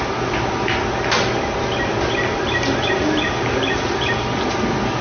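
A bird chirping in a quick series of short, high notes from about two seconds in, over a faint steady background hum. A single sharp click about a second in.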